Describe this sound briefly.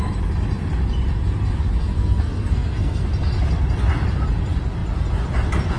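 Great Lakes Central Railroad freight train rolling past: covered hopper and tank cars rumbling steadily over the rails, with a few sharp wheel clicks and clanks.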